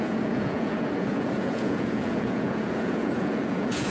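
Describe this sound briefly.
Interior running noise of a Siemens R160B New York subway car in a tunnel: a steady rumble of wheels and car body.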